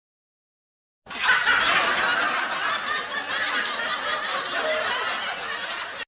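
A group of people laughing for about five seconds, starting about a second in after dead silence and cutting off abruptly near the end.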